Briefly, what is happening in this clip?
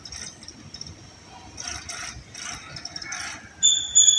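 Sony DAV-DZ120K DVD home-theatre's disc drive reading a loaded disc: faint clicks from the drive mechanism.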